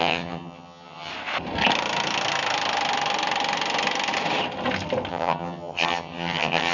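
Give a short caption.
Impact wrench hammering rusty fuel-tank strap bolts loose.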